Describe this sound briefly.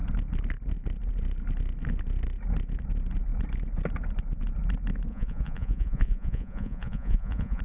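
Mountain bike riding over a rough dirt trail, heard from a camera mounted on the bike or rider: a steady low rumble of wind and rolling tyres with constant small clicks and rattles as the bike jolts over rocks.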